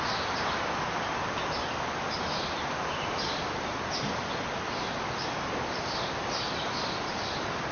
Sherwood Forest - Wind in the Trees
On a cloudless clear blue day, wind high in the trees creates a wash of white noise. It's a precursor of change -- by the time the recording is finished the sky is clouded over and threatening to rain.
Major elements:
* Nothing happens. And yet...
Washington, United States of America, June 2002